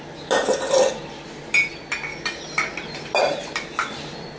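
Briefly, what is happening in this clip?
Metal teaspoon stirring milk tea in a glass mug, clinking against the glass in a string of irregular strikes.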